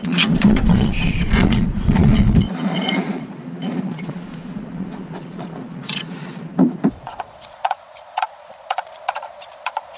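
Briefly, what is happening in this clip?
Hand tools and metal parts clinking and clattering during engine repair work.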